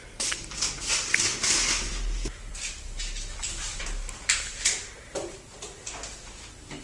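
Light, scattered knocks and clinks of kitchenware being handled at a gas stove: a clay bowl set down and a steel pot lid and wok moved, over a faint low hum.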